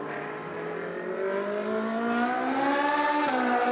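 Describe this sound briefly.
Ferrari 458 Challenge race cars' V8 engines running hard past on the circuit, several cars overlapping.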